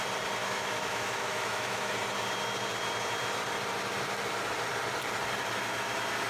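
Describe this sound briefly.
Vacuum cleaner with a brush nozzle running steadily, a constant whirring motor noise with a steady high whine.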